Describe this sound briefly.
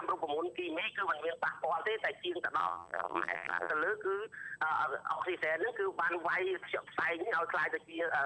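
Continuous speech: one voice talking without a break, thin and cut off in the highs as if heard over a telephone line.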